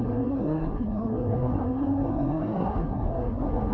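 Nissan GT-R R35's twin-turbo V6 accelerating hard at full throttle after a launch-control start, heard inside the cabin. The engine pitch climbs steadily, drops sharply at an upshift about a second in, climbs again, and drops at a second upshift about three seconds in.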